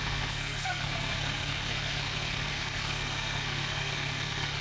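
Antique fire truck engine idling steadily.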